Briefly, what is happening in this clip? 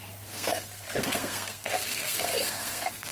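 Mostly near silence.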